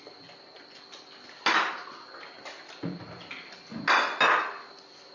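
Plates and cutlery clinking and scraping at a shared meal: small clicks, with a few sharper knocks of dishes, one about one and a half seconds in and two in quick succession later.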